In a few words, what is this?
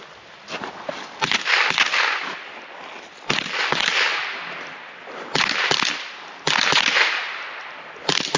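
rifle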